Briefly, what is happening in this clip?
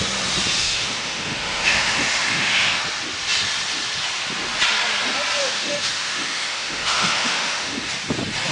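Ja 1275, an NZR Ja-class 4-8-2 steam locomotive, hissing loudly as it moves slowly along.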